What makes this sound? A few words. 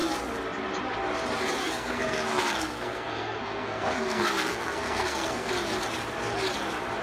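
race car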